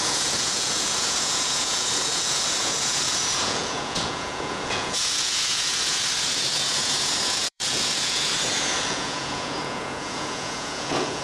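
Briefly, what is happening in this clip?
Large pneumatic forging hammer working hot steel: a loud, continuous hiss and rush of air and steam with no clearly separate blows.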